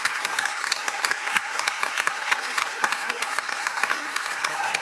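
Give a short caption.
Large audience applauding steadily in a hall, a dense continuous clatter of many hands clapping.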